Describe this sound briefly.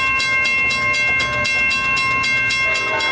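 CSX diesel freight locomotive approaching with its horn sounding a chord in long blasts.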